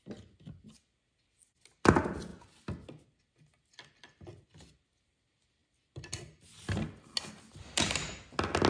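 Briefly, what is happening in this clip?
Pliers prying the wooden crossbars and staples out of an old wooden picture frame on a table.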